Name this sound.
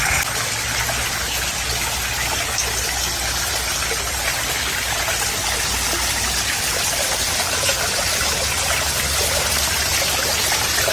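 pond fountain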